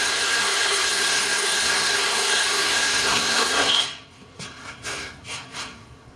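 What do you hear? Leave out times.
Cordless drill running steadily at speed, boring a small pilot hole into a steel bracket.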